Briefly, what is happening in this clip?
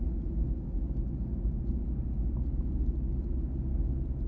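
Steady low rumble of engine and road noise heard inside the cabin of a moving Wuling Confero, with a few faint ticks.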